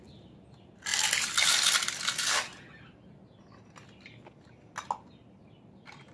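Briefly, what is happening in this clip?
Plastic toy front-loader garbage truck and toy dumpster being handled by hand.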